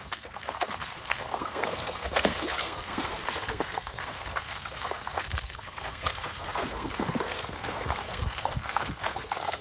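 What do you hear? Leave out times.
Footsteps splashing and sloshing through shallow river water, a dense run of irregular splashes.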